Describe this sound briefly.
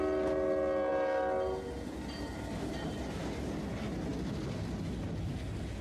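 Diesel freight locomotive's air horn sounding a series of long and short blasts as it approaches a road crossing, over the low rumble of its engine. After the horn stops, the locomotive and tank cars pass close by with a steady rumble and wheel clatter.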